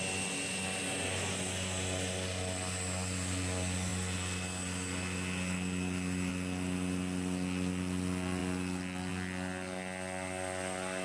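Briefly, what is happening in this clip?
Pilatus PC-6 Turbo Porter's turboprop engine running as the plane taxis on a grass airstrip: a steady high turbine whine over the propeller's hum.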